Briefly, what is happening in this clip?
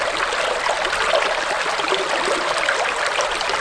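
Shallow stream running over and between rocks: a steady rush of water with small splashes and gurgles in the riffles.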